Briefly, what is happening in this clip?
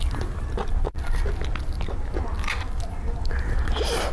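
A person eating cake close to the microphone: small wet bites and chewing.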